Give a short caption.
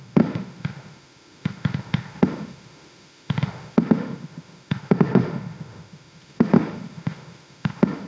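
Finale barrage of 1.3G consumer aerial firework shells, 3 inches and under, launching and bursting overhead.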